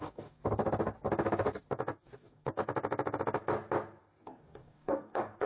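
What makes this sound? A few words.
hammer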